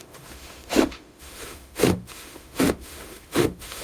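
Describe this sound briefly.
Slime being handled by hand: stretched and folded, it gives off many sharp sticky pops and crackles.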